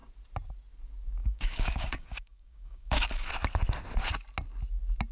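Two bursts of scraping and crunching, each about a second long, with scattered knocks between: a caver moving against rock.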